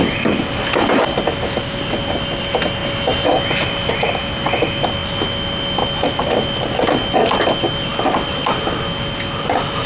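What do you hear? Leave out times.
Irregular small clicks, taps and scrapes of a rubber heater hose being handled and fitted at the heater core pipes.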